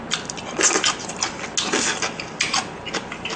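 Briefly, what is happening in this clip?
Close-miked slurping of spicy cold bibim noodles in repeated loud bursts, with chewing and small clicks between them.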